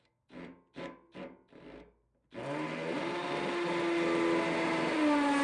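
Milwaukee Fuel cordless drill driving a self-tapping screw into sheet metal. After a few short bursts it runs steadily from about two and a half seconds in, and its pitch steps down twice as the screw bites and the motor comes under load.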